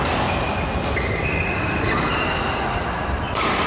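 Badminton rally: shoes squeaking on the rubber court mat and rackets hitting the shuttlecock, with the loudest hit about three and a half seconds in.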